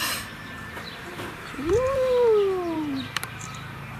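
A toddler's long wordless vocal call, rising quickly in pitch and then sliding slowly down over about a second and a half, followed by a sharp click.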